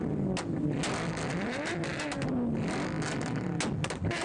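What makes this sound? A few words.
car engine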